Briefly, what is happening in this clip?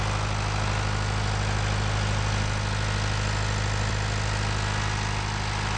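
Wood chipper's engine idling steadily at an even speed.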